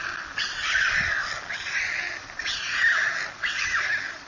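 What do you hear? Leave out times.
Young white storks calling over and over with hoarse, wheezy begging calls as they are fed on the nest.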